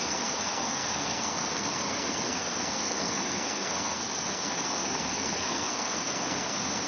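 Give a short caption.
Water pouring over a small sabo check dam and running through a rocky mountain stream: a steady rush with no break.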